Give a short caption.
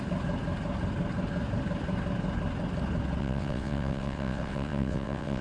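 Outrigger boat's engine running steadily with an even hum, its pitch unchanging, with a few faint light ticks over it.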